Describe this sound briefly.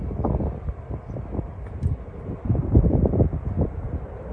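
Wind buffeting the microphone in uneven gusts, with faint indistinct voices in the background.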